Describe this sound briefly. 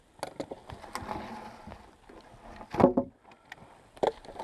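Felled birch poles and branches being handled on snow: rustling of twigs and scattered sharp wooden knocks.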